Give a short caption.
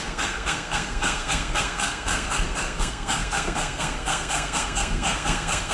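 Narrow-gauge steam locomotive working steadily with a rapid, even chuff and steam hiss, together with the rattle of the passenger cars' wheels on the rails, heard from an open car behind the engine.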